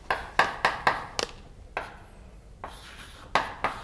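Chalk writing on a blackboard: sharp taps and short strokes as each mark is made, a quick run of five in the first second and a half, a single one at about two seconds, and two more near the end.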